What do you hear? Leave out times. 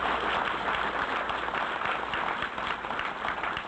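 Audience applauding.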